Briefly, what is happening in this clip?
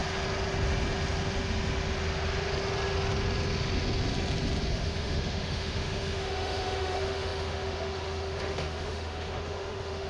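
Takeuchi TB260 mini excavator's diesel engine running steadily with a constant whine, as it works its boom and bucket.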